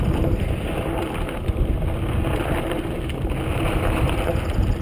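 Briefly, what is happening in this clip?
Mountain bike rolling fast down dry dirt singletrack: steady wind rumble on the microphone and tyre noise over the dirt, with frequent small clicks and rattles from the bike over bumps.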